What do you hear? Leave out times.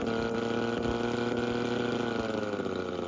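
DLE 222 twin-cylinder two-stroke paramotor engine running up with a propeller in a static RPM test.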